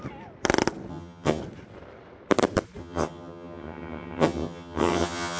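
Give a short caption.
Consumer fireworks going off: a string of sharp bangs from launches and bursts, coming at irregular intervals.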